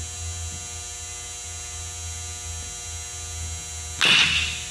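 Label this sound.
baseball bat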